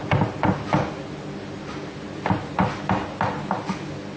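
Kitchen knife cutting a square out of the middle of a slice of toast bread on a wooden cutting board, in faint short taps: about four in the first second, then a run of about five more about two and a half seconds in.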